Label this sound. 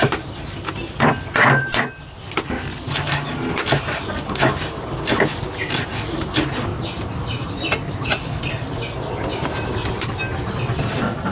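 knife chopping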